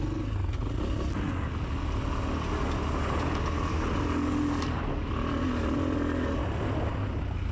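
Tekken 250 cc enduro motorcycle's engine running steadily while the bike is ridden.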